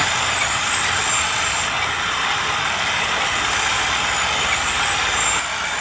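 Steel knife blade held against a pedal-driven grinding wheel: a steady hissing grind that eases off about five and a half seconds in.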